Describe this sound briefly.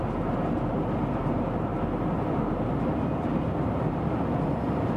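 Steady road noise inside the cabin of a 2025 Cadillac LYRIQ electric SUV cruising at about 65 mph: tyre and wind noise with no engine note.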